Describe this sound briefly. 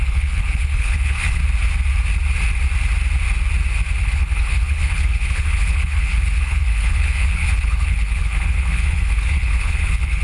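Steady wind rush on the microphone and road rumble from a Mango velomobile riding at speed, heavy and deep, with a steady higher hiss over it.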